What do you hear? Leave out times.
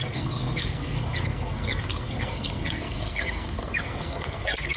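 Begging calls of cage birds waiting to be hand-fed, a yellow-vented bulbul and a black-naped oriole chick.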